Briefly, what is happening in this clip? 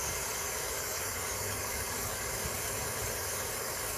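Compressed air hissing through the valve of a VEVOR triple-bag pneumatic air jack as the bags inflate and lift. The hiss starts abruptly.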